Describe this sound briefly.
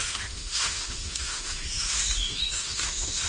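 Footsteps swishing through wet grass and undergrowth on a woodland trail, with birds chirping and calling throughout.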